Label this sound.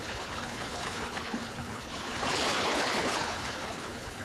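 ocean waves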